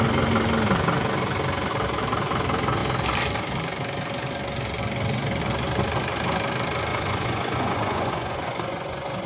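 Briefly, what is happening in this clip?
Steady mechanical running noise like an idling engine.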